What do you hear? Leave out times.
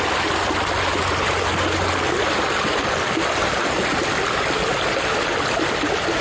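Small stream rushing over a log and stones in a low cascade, a steady rush of water.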